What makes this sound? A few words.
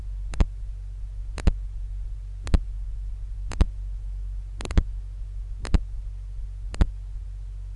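ticking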